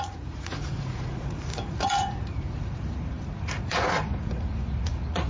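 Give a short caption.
A handful of light metallic clinks and knocks, about five spread out.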